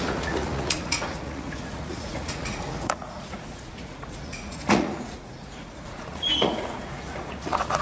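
Scattered light clinks and knocks over a low room hum, the loudest a sharp knock about four and a half seconds in, with a brief ringing clink shortly after.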